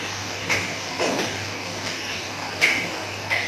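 Hot oil frying fish in a large wok over a gas burner: irregular sharp pops and spits over a steady hiss.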